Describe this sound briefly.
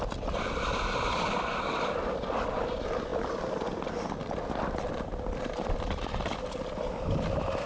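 Thin natural ice singing under skaters.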